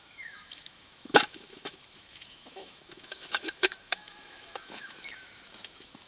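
Scattered sharp clicks and knocks, with two louder knocks about a second in and about three and a half seconds in.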